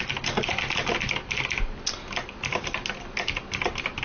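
Fast typing on a computer keyboard: a quick run of key clicks with short pauses, as a line of code is entered.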